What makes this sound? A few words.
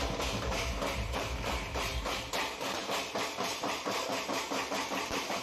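drums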